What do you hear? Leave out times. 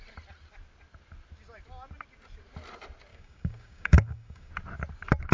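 Scale RC rock crawler trucks climbing bare rock: scattered knocks and scrapes of tyres and chassis against the rock.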